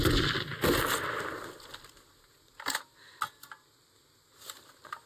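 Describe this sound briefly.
About a dozen rifle shots, fired singly and in quick pairs, each with an echoing tail.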